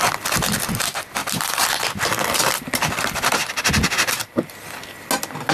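A kitchen knife sawing through a disposable takeout bowl packed with rice and chicken: a run of crackling, tearing scrapes that thins out about two-thirds of the way through, with a few last clicks near the end.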